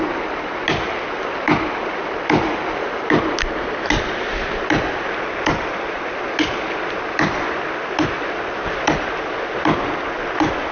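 Axe chopping into a large tree trunk: about fourteen sharp, evenly paced strokes, a little more than one a second, with the trunk nearly chopped through.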